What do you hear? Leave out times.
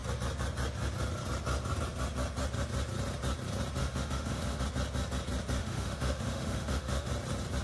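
Rotary-engined Datsun running with a steady, rapid pulsing exhaust note.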